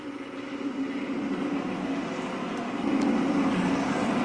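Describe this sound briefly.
Drawing machine running as its pen arm traces a pattern: a steady mechanical hum that swells and dips a few times.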